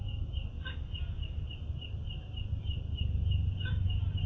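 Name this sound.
insect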